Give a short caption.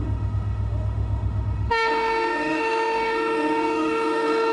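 Passenger coaches rolling past with clattering wheels.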